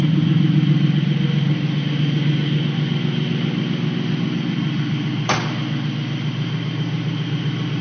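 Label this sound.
car engine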